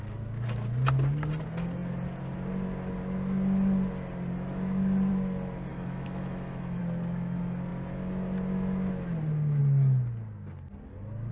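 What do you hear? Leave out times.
Lada Niva's four-cylinder petrol engine working hard in first gear through mud.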